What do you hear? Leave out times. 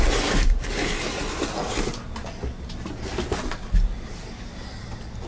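Hobby boxes of trading cards being taken out of a cardboard shipping case by hand and set down in a stack: irregular knocks, scrapes and rustles of cardboard and shrink-wrap.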